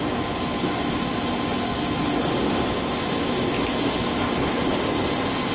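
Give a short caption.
Choshi Electric Railway 1000 series electric railcar (ex-Eidan 2000 series) approaching on curved track, its running noise growing steadily louder as it nears.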